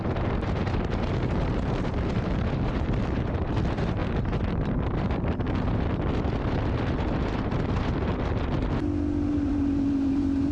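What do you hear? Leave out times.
Bass boat's outboard motor throttling up.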